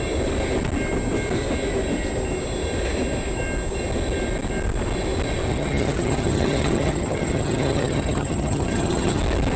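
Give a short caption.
Freight train cars, tank cars and covered hoppers, rolling steadily past close by, their wheels clattering over the rails, with thin high squealing tones coming and going.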